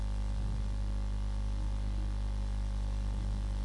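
Steady electrical mains hum, a low drone with faint static hiss.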